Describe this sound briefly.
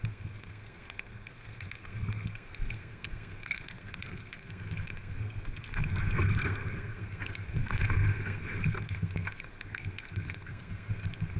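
Clicks, rustling and a few dull thumps from handling close to the camera.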